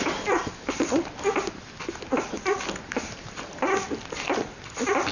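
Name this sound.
puppy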